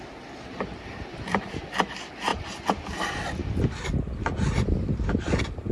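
Kitchen knife slicing raw beef kidney, the blade knocking on a wooden cutting board in a run of irregular taps.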